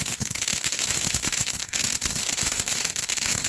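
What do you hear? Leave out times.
Bundled hand-held firework tubes firing steadily: a dense, continuous stream of rapid pops and crackle as shot after shot launches.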